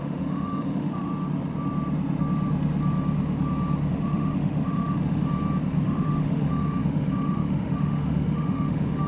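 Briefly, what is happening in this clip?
A boat travel lift's engine running steadily while its warning beeper sounds an even, repeating beep, as the lift moves a sailboat hanging in its slings.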